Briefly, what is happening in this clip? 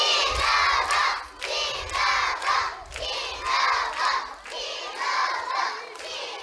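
A large group of young children shouting together in unison, in repeated rhythmic bursts like a chant or cheer.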